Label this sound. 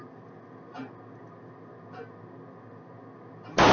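pistol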